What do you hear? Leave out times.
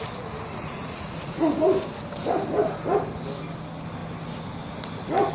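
A dog barking in short bursts.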